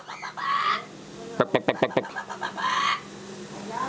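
Amazon parrot mimicking a hen clucking: two runs of about six quick clucks, each ending in a drawn-out hoarse cackle.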